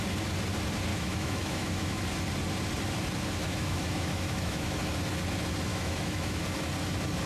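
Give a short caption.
Cessna 172's piston engine and propeller droning steadily in cruise flight, heard inside the cabin with a steady rushing hiss of air over the airframe.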